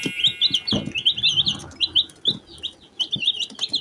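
A box of three-day-old chicks peeping: a steady run of short, high cheeps from many birds at once, with a few soft taps among them.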